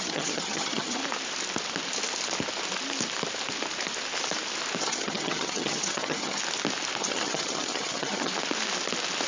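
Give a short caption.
Heavy rain falling steadily, with a dense patter of individual drops striking close by.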